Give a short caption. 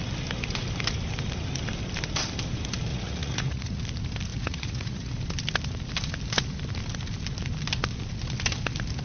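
Fire burning: a steady low rumble with many sharp, irregular crackles and pops.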